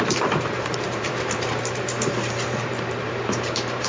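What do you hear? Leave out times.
Hands stirring and squeezing a glue, baking-soda and lotion slime mixture in a plastic tub: a stream of small, irregular clicks and smacks over a low steady hum.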